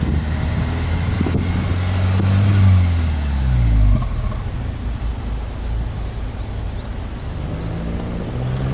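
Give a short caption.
Subaru Legacy B4 2.5GT's EJ25 turbocharged flat-four engine being free-revved with the car standing still.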